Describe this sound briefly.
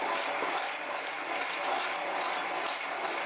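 Immersion blender running in a glass measuring cup, emulsifying soy milk and a slow stream of oil into eggless mayonnaise.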